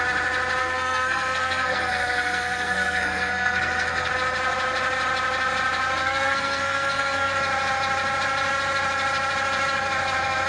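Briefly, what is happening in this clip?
Massey Ferguson 9500 tractor running steadily under load to power a hydraulic pile-boring auger as it drills into soil, with a steady high whine from the hydraulic drive that shifts slightly in pitch a few times.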